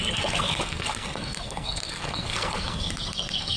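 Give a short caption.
Campfire crackling with frequent sharp pops, over a steady rush of river water.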